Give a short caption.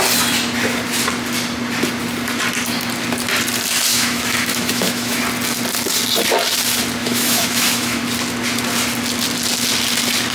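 Tissue paper crinkling and rustling in repeated bursts as it is handled and stuffed into gift bags, over a steady low hum.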